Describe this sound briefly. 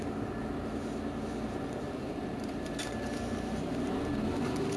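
Mercedes-Benz Citaro G C2 articulated bus standing still with its engine idling, a steady hum with a few light ticks.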